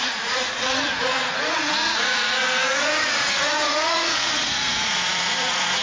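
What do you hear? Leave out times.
Small nitro engines of several HPI MT2 radio-controlled monster trucks revving up and down, their high whines overlapping and rising and falling in pitch without a break.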